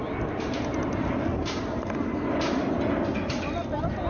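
Steady low rumbling background noise with faint distant voices, and several short hissing sounds about a second apart.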